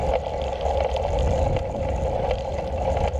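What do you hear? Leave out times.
Steady rush of wind and road rumble on a bicycle-mounted action camera, riding a road bike along an asphalt road.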